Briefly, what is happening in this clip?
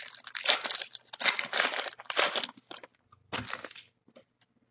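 Plastic trading-card pack wrappers being torn open and crinkled, in two spells of rustling with scattered light clicks and taps between them.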